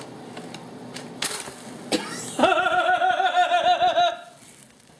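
A couple of sharp clicks, then a person laughing for about two seconds in the middle, the loudest sound here.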